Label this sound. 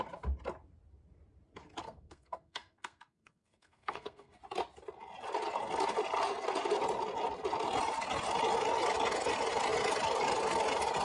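toy ambulance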